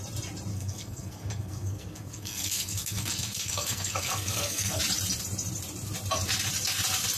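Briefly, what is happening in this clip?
Pork cheek frying in its own rendered fat in a lidded wok: a steady sizzle with scattered pops and spits of fat.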